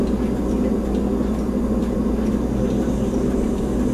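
Room tone: a steady low electrical hum, with a few faint ticks scattered through it.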